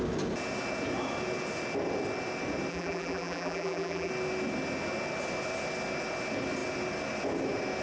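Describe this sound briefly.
Wagner 70 kW waste-processing machine running steadily.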